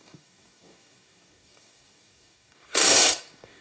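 A Great Dane shaking its head while drooling: one loud, half-second burst of rattling noise about three seconds in, otherwise near-quiet room background.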